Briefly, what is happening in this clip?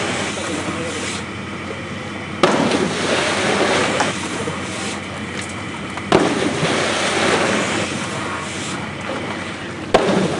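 Snowboarders landing in a water-jump pool one after another.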